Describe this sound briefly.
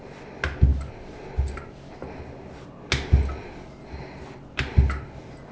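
Wooden rolling pin rolling out semolina dough on a rolling board.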